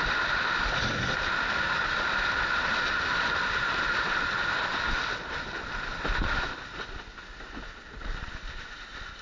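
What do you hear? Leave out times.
Water rushing and splashing against a windsurf board sailing across choppy water, with a steady hiss.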